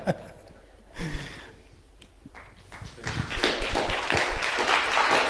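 Congregation applauding, the clapping swelling in about three seconds in and carrying on, after a few short voice sounds at the start.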